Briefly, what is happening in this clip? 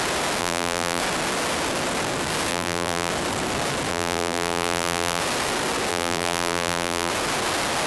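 Steady, loud rushing of air over the onboard camera's microphone on a flying RC Wot 4 model plane, with no clear engine note standing out.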